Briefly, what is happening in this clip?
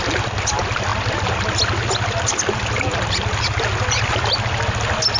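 Flowing water trickling steadily, a sound used as a lure to set a caged sunbird singing.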